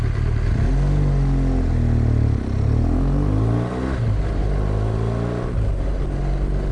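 BMW R1200GS Adventure's boxer twin engine under way, pulling up in revs and dropping back at about three gear changes.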